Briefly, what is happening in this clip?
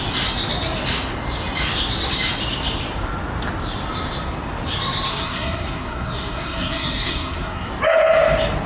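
Parakeets chirping and chattering in short high bursts throughout.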